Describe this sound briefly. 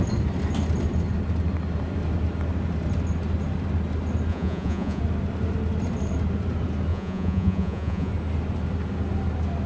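Iveco Urbanway 18 Hybrid articulated city bus heard from inside the cabin on the move: a steady low hum from the drivetrain with road noise.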